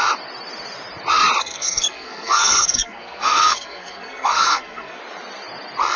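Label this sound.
barn owl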